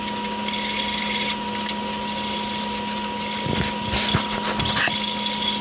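Hand file rasping across the edge of a mahogany workpiece held in a vise, in several slow strokes with a few light knocks of the file a little past halfway, over a steady faint hum.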